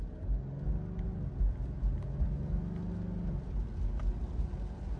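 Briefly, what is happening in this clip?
Cadillac ATS-V's twin-turbo V6 heard from inside the cabin, exhaust muffler valves closed.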